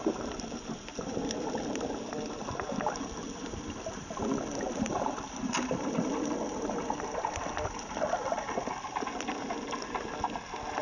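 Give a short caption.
Underwater sound picked up by a submerged camera.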